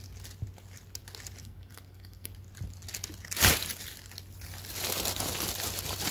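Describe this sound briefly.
Dry fallen leaves crackling and rustling as a hand moves through the leaf litter to pick a mushroom.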